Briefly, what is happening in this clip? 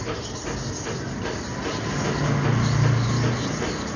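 Cast-iron sewing machine body castings being handled and shifted by hand on a concrete floor, with rubbing and scraping and dull knocks as they are set down.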